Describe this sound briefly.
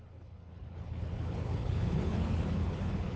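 Street traffic noise.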